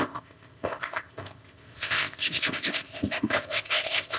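Metal peel and fire rake working inside a wood-fired oven: a few light knocks, then from about two seconds in a continuous rasping scrape of metal over the oven floor and embers.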